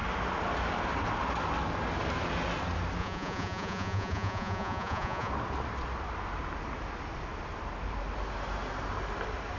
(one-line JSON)
{"title": "berlin wall of sound-axel springer building. j.dickens 140909", "latitude": "52.51", "longitude": "13.40", "altitude": "35", "timezone": "Europe/Berlin"}